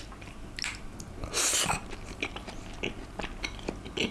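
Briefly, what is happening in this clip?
Close-miked mouth sounds of a person biting into and chewing a hara bhara momo, a green steamed dumpling, with many small clicking chewing noises.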